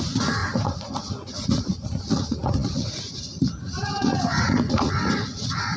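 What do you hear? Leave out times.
Soft lumps of dry cement crumbled by hand, with crunchy clicks and a sandy hiss as the powder sifts through the fingers into a plastic tub. Several short, harsh animal calls sound in the background.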